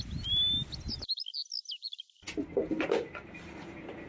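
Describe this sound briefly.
Dry bamboo leaves and earth crunching and rustling, with a few knocks, as a young bamboo shoot is dug and pulled from the ground, while small birds chirp and trill.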